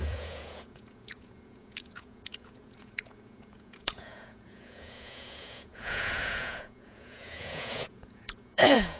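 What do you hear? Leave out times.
Close-miked eating of very spicy Buldak stir-fried noodles: chewing, slurps and repeated hissing breaths drawn in against the heat, with light clicks of chopsticks.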